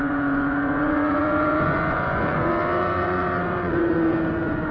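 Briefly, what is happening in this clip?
Kawasaki sportbike's inline-four engine running at high revs under a steady rush of wind.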